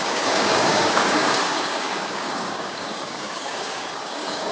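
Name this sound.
ambient noise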